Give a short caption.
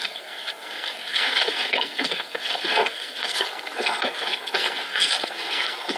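Bubble wrap and plastic packaging rustling and crackling as they are handled, with several sharp knocks from loose wooden workbench parts being moved about in their cardboard box.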